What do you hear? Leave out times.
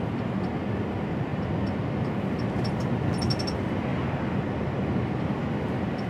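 HGV lorry driving along: steady engine and road noise with a low, even hum.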